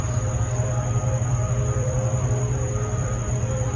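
Insects trilling steadily in a continuous high-pitched tone, with a low steady hum underneath.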